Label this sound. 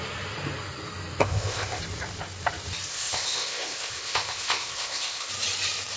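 frying onions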